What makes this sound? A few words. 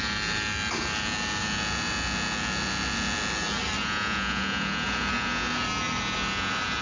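hair trimmer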